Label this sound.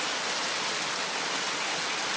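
rain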